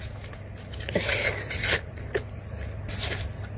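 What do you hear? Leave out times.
A blister pack of AAA batteries being opened by hand: repeated rustling, crackling and tearing of the card backing and plastic, with many short sharp clicks. A low steady hum runs underneath.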